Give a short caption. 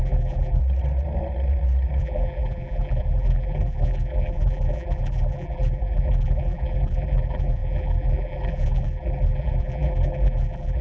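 Steady low wind noise on the microphone as a fat bike rides over snow-covered lake ice, with many small clicks and crackles from the tyres on the snow and the rattling bike.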